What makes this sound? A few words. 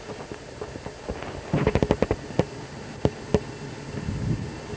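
clicks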